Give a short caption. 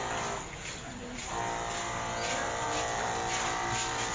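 Electric pump of a battery-powered knapsack sprayer running with a steady buzz while spraying fly insecticide.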